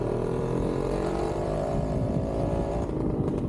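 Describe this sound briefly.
Motorcycle engine running under way, its pitch rising as it accelerates and dropping back at each gear change, several times over.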